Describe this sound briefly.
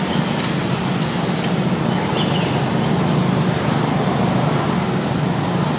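Steady outdoor background noise with a low hum, and a few short, high bird chirps.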